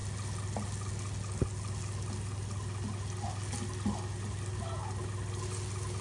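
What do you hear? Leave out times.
Diced raw potato frying in oil in a non-stick pan: a steady sizzle.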